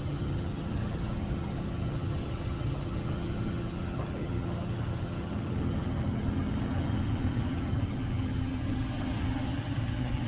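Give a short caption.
Honda CRF150L's single-cylinder four-stroke engine running steadily under way, its pitch climbing slowly as the bike gains speed.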